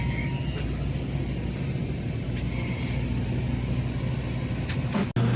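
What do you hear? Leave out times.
Steady low hum of a grocery store's refrigerated freezer cases.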